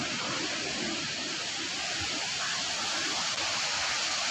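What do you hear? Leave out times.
Sea surf breaking and washing up a sandy beach in a steady hiss, with some wind buffeting the microphone in the first moment.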